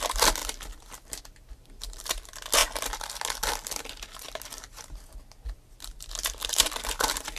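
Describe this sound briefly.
Foil trading-card pack wrappers being torn open and crinkled by hand, in irregular bursts with short pauses between packs.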